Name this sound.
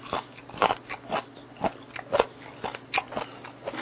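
chewing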